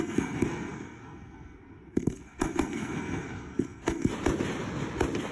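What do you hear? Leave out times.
Aerial fireworks shells bursting in quick succession: about a dozen sharp bangs, some in close clusters, each trailing off into a rumbling echo.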